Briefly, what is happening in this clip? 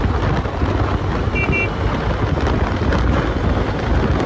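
Wind rushing over the microphone of a moving Bajaj Dominar 250 motorcycle: a steady, loud noisy rush that all but covers the engine.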